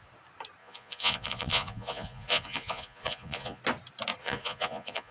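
Irregular plastic clicks and knocks from the inside door handle assembly of a 2003 Toyota Tundra's door panel being worked by hand, pressing its retaining latch clips to free it. The sharpest click comes about four and a half seconds in.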